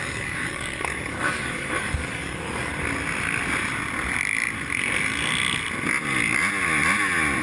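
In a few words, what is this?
dirt bikes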